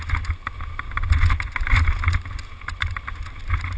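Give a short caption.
Mountain bike clattering and rattling over a rough dirt trail at speed, with wind rumbling on the microphone. The loudness surges and dips with the bumps of the descent.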